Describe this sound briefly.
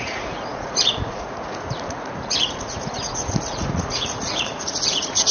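Small garden songbirds calling.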